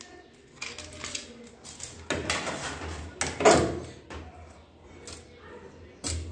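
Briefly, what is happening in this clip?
Handling noise: a steel tape measure clicking, rattling and knocking against a top-loading washing machine's stainless steel drum as it is stretched across the tub. The sharp knocks come at uneven intervals.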